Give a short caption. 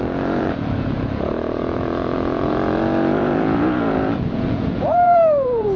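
Yamaha dirt bike engine running as the bike is ridden, its pitch shifting with the throttle.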